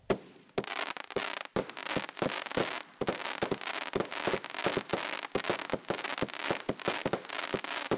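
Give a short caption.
World Class 'Dropping' consumer fireworks cake firing.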